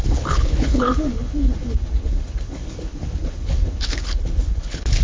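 A faint, wavering bleat from livestock about a second in. Near the end come a few short crunches of dry leaves underfoot.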